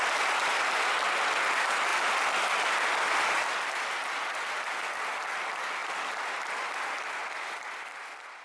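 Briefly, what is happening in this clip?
Applause.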